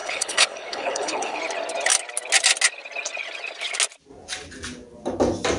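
Bar clamps being handled and tightened against a board: scattered light clicks and knocks, the sharpest about two and four seconds in.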